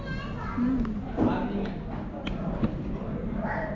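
Indistinct chatter of other people in a restaurant dining room, including children's voices, with a few sharp clicks.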